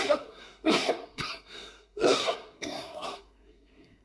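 A man coughing into a close microphone: a run of about five harsh coughs over some three seconds.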